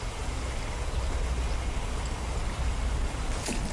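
Steady outdoor noise of a flowing creek with a continuous low rumble, and a brief click near the end.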